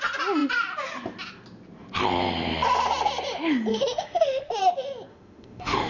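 Toddler laughing hysterically in three bouts, each set off by an adult's short, rough growl.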